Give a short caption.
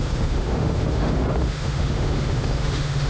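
Yuneec Q500 quadcopter's propellers droning steadily in flight, recorded from the drone's own camera, with heavy wind buffeting on the microphone.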